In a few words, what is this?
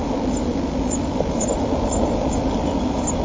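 bird chicks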